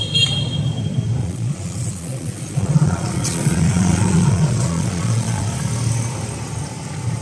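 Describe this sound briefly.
Street traffic: a steady low engine hum.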